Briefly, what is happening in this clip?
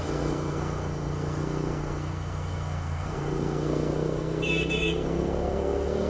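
Royal Enfield Continental GT 650 parallel-twin motorcycles with loud exhausts riding, the engine note rising and dropping again and again as they accelerate and shift.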